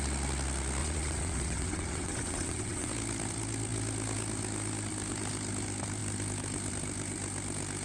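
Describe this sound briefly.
Spitfire Mk XIX's Rolls-Royce Griffon V12 engine running on the ground with its propeller turning, on an early run of the freshly installed engine in which it is not yet pulling its full revs.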